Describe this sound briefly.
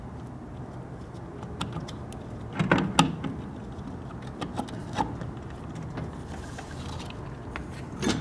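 Metal parts and hand tools clinking and knocking as a belt primary drive is assembled.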